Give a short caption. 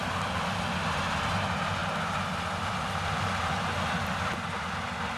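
Claas Lexion 760 TT combine harvester running under load, harvesting standing maize with a nine-row Geringhoff corn header.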